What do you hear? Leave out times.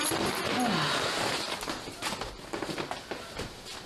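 Footsteps, bag rustling and scattered clicks as people come in with their luggage.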